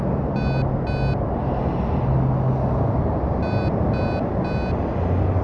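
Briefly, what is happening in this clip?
CleanSpace2 powered respirator's control buttons beeping as they are pressed.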